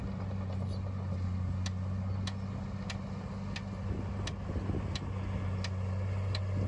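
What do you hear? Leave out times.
Heavy earthmoving machine's diesel engine running steadily with a deep, even hum.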